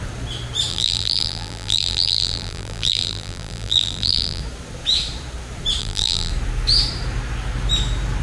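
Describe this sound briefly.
A small bird chirping outdoors.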